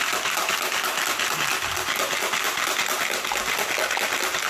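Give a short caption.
Ice cubes rattling hard inside a plastic protein shaker bottle as it is shaken to mix whey protein powder with water.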